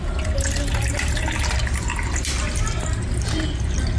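Lemonade pouring from a plastic pitcher into a cup of ice, a steady splashing trickle with a few sharp clinks.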